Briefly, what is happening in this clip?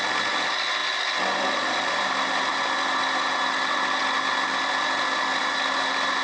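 Milling machine running with an end mill cutting mild-steel bar stock.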